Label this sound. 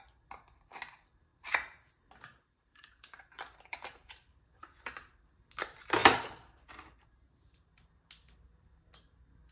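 shower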